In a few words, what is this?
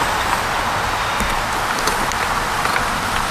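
ambient noise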